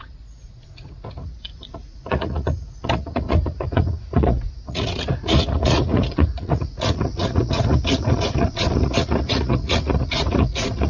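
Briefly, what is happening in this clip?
Hand tools clicking and knocking against metal and plastic trim under a pickup's dashboard.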